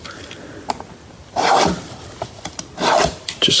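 Gloved hands rubbing and sliding on a cardboard trading-card blaster box: two short rasps, about one and a half and three seconds in, the first the louder.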